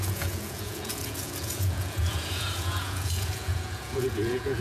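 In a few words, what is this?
motorbike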